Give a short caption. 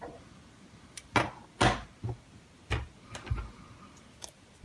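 Metal parts of a disassembled folding knife (titanium and steel handle slabs, blade) clicking and knocking as they are handled and set down on a wooden table. About a dozen irregular sharp taps.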